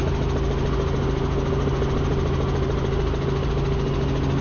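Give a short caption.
Small helicopter in flight heard from inside the cabin: the engine and rotor make a loud, steady drone with a constant low hum.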